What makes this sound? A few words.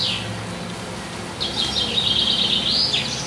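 songbird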